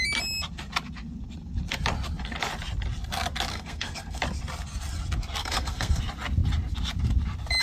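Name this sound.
speed controller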